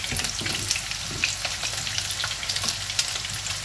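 Gram-flour-battered lamb chops sizzling and crackling as they shallow-fry in oil in a frying pan, with a few soft knocks of tongs turning them in the pan in the first second or so.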